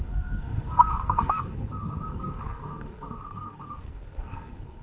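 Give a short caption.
Zebra dove (perkutut) cooing.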